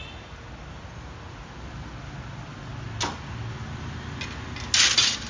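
Handling noise over a low steady rumble: a faint brief metallic ring at the start, a sharp click about two and a half seconds in, and a louder short clatter around four and a half seconds in.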